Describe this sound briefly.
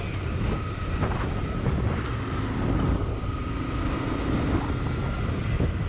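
Motorcycle running on the move, with wind buffeting the microphone and the engine's pitch shifting now and then.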